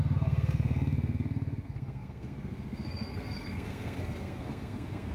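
Passenger coaches rolling slowly past on the track with a steady low rumble. For about the first two seconds a nearby engine runs loudly with a fast, even throb, then stops abruptly.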